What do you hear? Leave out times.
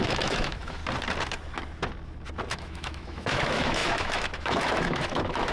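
Slatted wooden fan shutters knocking and clattering as they are handled and stacked into a pickup truck bed.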